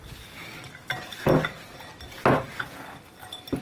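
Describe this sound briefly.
Wire whisk and silicone spatula knocking and clinking against a glass mixing bowl as whipped egg yolk is scraped off the whisk and the bowl's sides. Sharp, ringing clinks.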